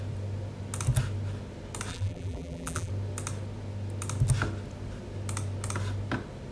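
Sparse clicking of a computer mouse and keyboard: about a dozen short, sharp clicks at irregular intervals, over a faint low hum that swells and fades.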